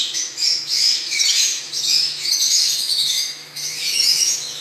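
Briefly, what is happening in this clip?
A flock of zebra finches calling in an aviary: a dense, continuous chatter of many short overlapping calls.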